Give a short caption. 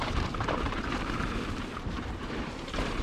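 Mountain bike descending a loose stone and gravel trail: tyres rolling and crunching over rock, the bike rattling with frequent sharp knocks, under a heavy low rumble of wind buffeting the camera microphone.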